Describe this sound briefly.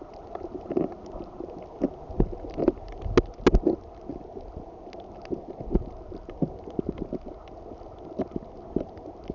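Muffled underwater sound picked up by a camera below the surface: a steady dull rush of water with many small clicks and knocks scattered through it.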